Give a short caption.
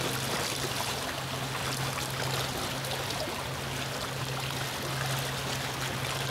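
Small waves lapping and splashing against shoreline rocks, with a low steady hum beneath.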